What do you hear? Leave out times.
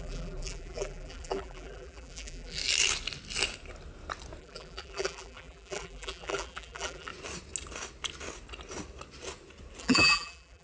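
Close-up chewing and crunching of crisp fried food eaten by hand.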